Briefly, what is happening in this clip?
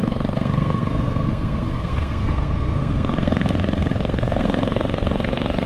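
A motor vehicle's engine running while riding along a road, its pitch shifting a little, over steady wind and road noise.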